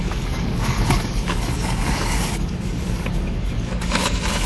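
Paper food wrapper rustling and crinkling in the hands, over the steady low hum of a car's cabin.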